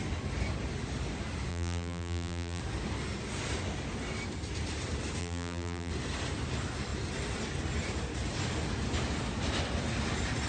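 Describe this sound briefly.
A Norfolk Southern freight train's open-top freight cars rolling steadily past at close range. There is a loud, even low rumble from the wheels on the rails, with frequent wheel clicks.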